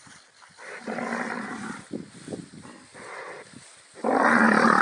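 A cow bellowing in distress over her calf, which a large snake has seized: one call about a second in, then a louder, longer bellow starting about four seconds in.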